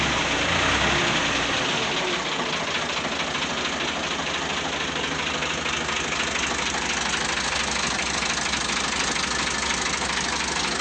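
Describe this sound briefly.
Ford 3610 tractor's three-cylinder engine idling steadily, heard close up at the engine block.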